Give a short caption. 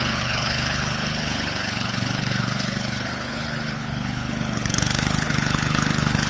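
Engine of a Cub Cadet CC30H rear-engine riding lawn mower running steadily as the mower is driven.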